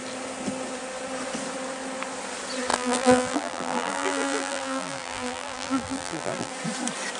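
Honeybees buzzing in the air around an opened hive: a steady hum, with a few sharp knocks about three to three and a half seconds in.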